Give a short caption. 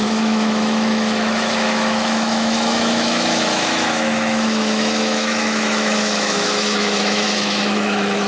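Street diesel pulling truck's engine running hard at high, steady revs under load on a pull.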